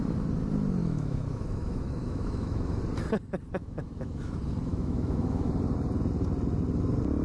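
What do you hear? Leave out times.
Suzuki DR-Z400SM supermoto's single-cylinder four-stroke engine running under way.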